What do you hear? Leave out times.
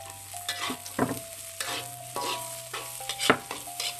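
Chopped shallots, garlic and chilies sizzling in sesame oil in a wok, with a metal spatula scraping and clinking against the pan over and over as they are stirred.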